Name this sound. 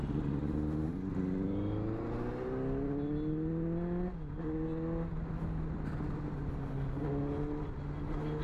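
motorcycle engine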